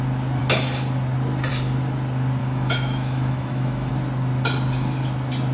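Spoons and forks clinking against plates as a family eats, about four sharp clinks with the loudest about half a second in, over a steady low hum.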